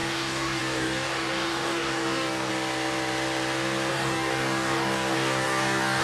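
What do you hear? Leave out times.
Heavy modified pulling tractor's engines at full throttle on a pull.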